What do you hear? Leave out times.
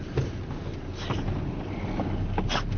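Car engine and road noise heard from inside the cabin as the vehicle drives slowly, with a few short knocks and clicks over the steady rumble.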